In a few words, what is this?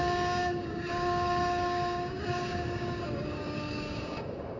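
wind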